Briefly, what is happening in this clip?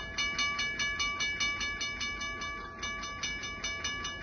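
Grade-crossing bell ringing in rapid even strokes as the crossing activates. The approaching SD70MAC sounds its Nathan K3LA horn for the crossing in long blasts, with one short break.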